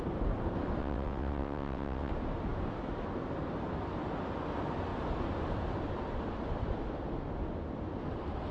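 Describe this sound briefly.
Ocean surf breaking and washing in over the shallows, a steady rushing noise, with wind buffeting the microphone.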